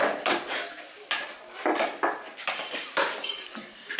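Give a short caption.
Aluminium cooking pots and plates clattering and knocking, with a wooden stick scraping inside an aluminium pot as stiff posho is turned out and served.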